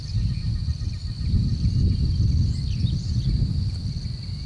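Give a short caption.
Outdoor insect drone, one steady high buzz, with many short bird chirps over it and a strong, uneven low rumble underneath.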